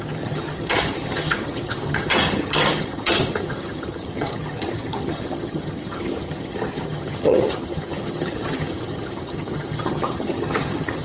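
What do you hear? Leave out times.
Hands stretching and folding puff pastry around a raw beef patty on a plastic cutting board.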